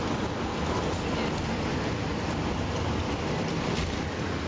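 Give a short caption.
Steady low rumble of an Airbus A380 cabin as the aircraft taxis after landing, engine and airflow noise heard from inside at a window seat.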